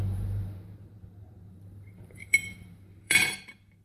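A knife clinking against a plate while a hard-boiled egg is cut: a sharp ringing clink about two and a half seconds in, then a short scraping clatter a second later.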